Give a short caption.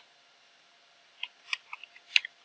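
Computer keyboard typing: single keystrokes and short runs of key clicks at an uneven pace.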